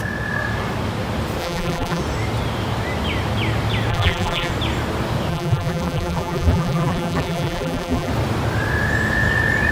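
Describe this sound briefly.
Frogs calling.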